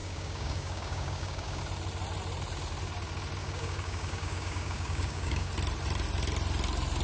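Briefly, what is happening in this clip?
Sonalika DI 47 RX tractor's diesel engine running under load, pulling a fully loaded trolley through mud.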